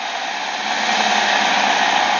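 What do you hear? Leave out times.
Class 150 Sprinter diesel multiple unit 150266 pulling away from the platform, its underfloor diesel engines working as it accelerates.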